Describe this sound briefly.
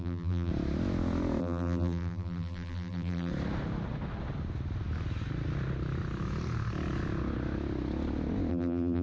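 Dirt bike engine heard from a camera on the bike, revving up and down again and again as the throttle is worked through the trail's turns.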